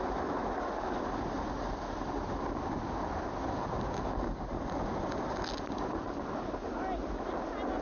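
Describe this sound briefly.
Steady rushing noise of skiing downhill: skis sliding over groomed, packed snow, mixed with wind on the microphone.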